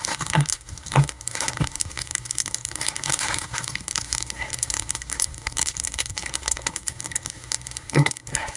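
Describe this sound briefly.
Open wood fire of dry twigs and branches crackling with a steady stream of small sharp pops.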